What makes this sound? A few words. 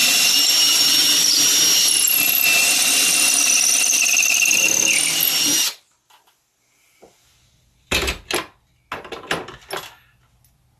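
drill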